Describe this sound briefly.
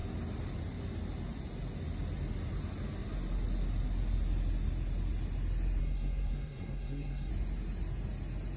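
Aerosol hair spray can held open in one continuous spray, a steady hiss, during a test of how long a 420 mL can lasts.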